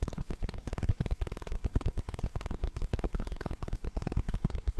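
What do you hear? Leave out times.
Electrical static and a faint hum on the nest camera's audio feed, a rapid, uneven crackle with no bird calls.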